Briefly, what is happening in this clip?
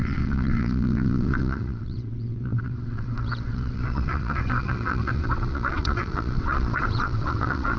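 Pūkeko (Australasian swamphens) feeding on grass close to the microphone: a busy, irregular run of short pecking and nibbling clicks mixed with soft nasal bird calls, over a steady low hum.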